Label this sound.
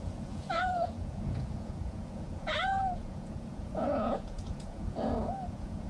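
cat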